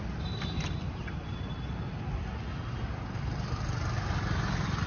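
Steady street traffic and road noise heard from a moving cycle rickshaw, mostly a heavy low rumble. A brief high-pitched tone sounds about half a second in.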